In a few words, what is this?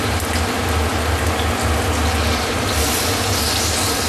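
frying oil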